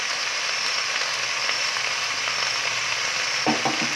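Ivy gourd (kundru) sabzi frying in a metal pan, a steady sizzle. A short vocal sound comes near the end.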